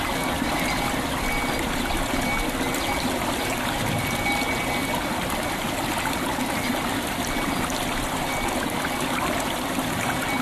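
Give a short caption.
River water flowing and trickling steadily.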